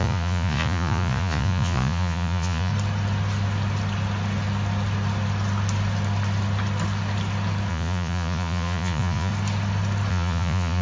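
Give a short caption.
Thick paneer curry simmering and bubbling in a nonstick frying pan while single cream is poured in and stirred through with a spatula, over a steady low hum.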